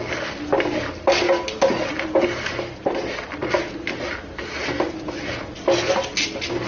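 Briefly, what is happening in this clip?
Wooden spatula stirring and knocking against a non-stick frying pan of groundnuts and curry leaves frying in oil.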